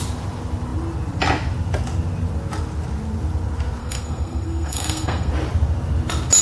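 Scattered light metallic clicks and taps, about half a dozen, from a wrench and the primary drain plug as the plug is refitted on a Harley-Davidson Softail. The sharpest click comes near the end, over a low steady hum.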